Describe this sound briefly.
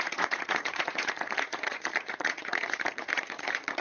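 A crowd applauding.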